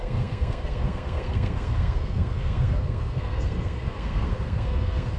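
Wind buffeting the microphone of a handlebar-mounted camera on a road bike riding at speed: a loud, fluttering low rumble.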